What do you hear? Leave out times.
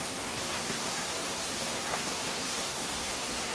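Small forest stream running steadily over rocks in a low cascade, an even rushing of water.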